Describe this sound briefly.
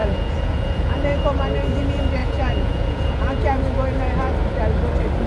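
Voices talking over the steady low rumble of street traffic.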